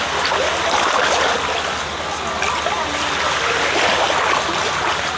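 Water sloshing and trickling around rocks, with small splashes from a spotted seal pup paddling at the surface, loudest about half a second in.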